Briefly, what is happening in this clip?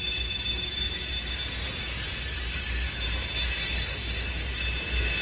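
Freight train cars rolling past close by.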